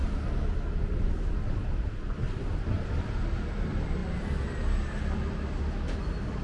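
City street traffic noise: a steady low rumble of vehicles going past, with a faint falling whine about halfway through.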